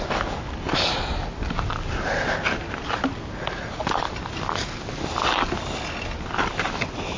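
Footsteps on a dirt trail and scattered clicks and knocks as a mountain bike is picked up off the ground and handled.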